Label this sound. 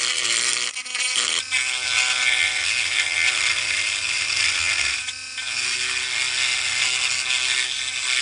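rotary tool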